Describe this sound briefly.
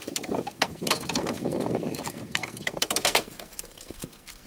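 Rapid hammering on wooden slats.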